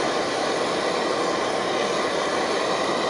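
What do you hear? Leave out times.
MSR Dragonfly white-gas stove burner running at full flame with a loud, steady roar that holds even throughout, heating a pot of water close to the boil.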